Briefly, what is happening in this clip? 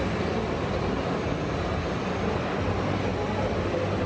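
Three DJI drones, a Mavic Pro, a Phantom 4 Pro and an Inspire 2, hovering together, their propellers making a loud, steady buzz.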